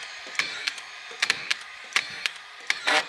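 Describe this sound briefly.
DEWALT DCF620 18V brushless collated drywall screw gun driving screws one after another into plasterboard on timber.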